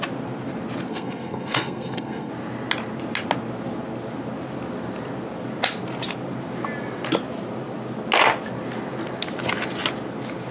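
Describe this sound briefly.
Scattered sharp metal clicks and taps as the takedown and pivot pins of a .50 Beowulf AR-15-platform rifle are pushed out with a tool and the upper receiver is separated from the lower.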